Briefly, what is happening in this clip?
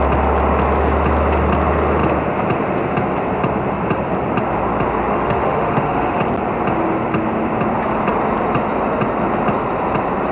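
Volvo FH16 700 truck driving over a rough construction-zone road surface: a steady rumble of engine and tyre noise with many small ticks and rattles.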